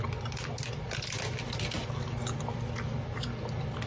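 Wet clicks and smacks of a mouth chewing gummy candy close to the microphone, densest in the first couple of seconds and sparser after. A steady low hum runs underneath.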